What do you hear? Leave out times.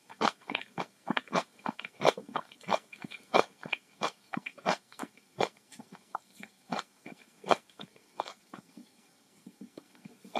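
Close-miked eating of instant miso ramen noodles with kimchi.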